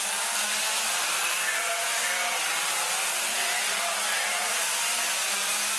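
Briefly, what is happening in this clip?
Several 1/4-scale RC race cars' small two-stroke gas engines buzzing together, their overlapping pitches rising and falling continuously as the cars accelerate and lift off around the track.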